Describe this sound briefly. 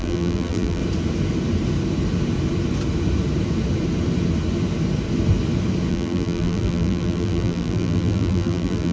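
Boeing 737-700's CFM56-7B jet engines heard from inside the cabin.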